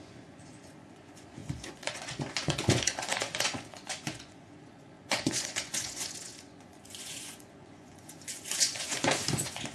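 An Egyptian Mau kitten's claws scratching and scrabbling at a rope-wrapped scratching post and its carpeted base, in several bouts of rasping that start about one and a half seconds in.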